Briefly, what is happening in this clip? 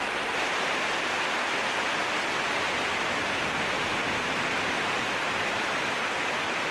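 The Nagara River's water rushing by in a steady, even roar that does not change.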